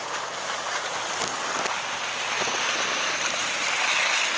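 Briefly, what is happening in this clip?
Ford Bronco Everglades driving through mud and puddles: tyres churning and splashing water and mud, with the engine running underneath.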